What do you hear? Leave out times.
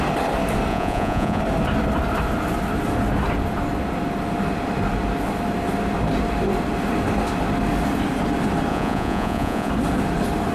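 Hanshin 9000 series electric train heard from inside the car while running.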